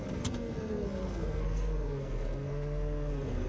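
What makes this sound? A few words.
grader engine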